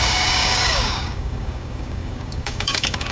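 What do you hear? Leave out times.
Cordless electric screwdriver backing screws out of a metal hard-drive mounting bracket.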